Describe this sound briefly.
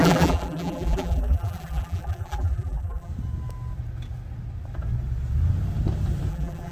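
Pickup truck with a Boss V-plow pushing snow: the engine runs steadily while the blade scrapes over the lot.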